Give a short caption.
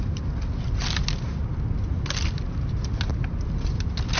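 Wind buffeting the microphone as a steady low rumble.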